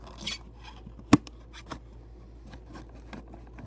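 Cardboard box and plastic packaging being handled: a short rustle about half a second in, then one sharp click and a few smaller clicks and taps.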